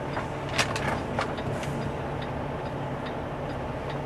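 Semi truck's diesel engine running steadily, heard from inside the cab, with a flasher relay ticking about twice a second. A few sharp knocks come in the first second and a half.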